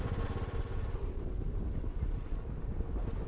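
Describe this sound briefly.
A motorbike's engine running at road speed while riding, with heavy wind buffeting the microphone.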